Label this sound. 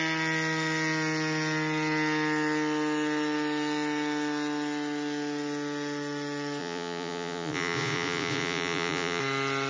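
electric pump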